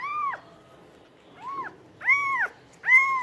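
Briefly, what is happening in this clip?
A cat meowing over and over.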